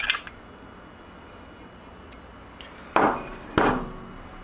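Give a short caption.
Halves of an aluminium soft-plastic bait injection mold clinking and knocking as they are pulled apart and laid on the wooden workbench.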